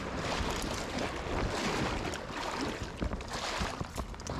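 River water swishing and splashing around a wading angler's legs as he moves through the current, in repeated surges about once a second.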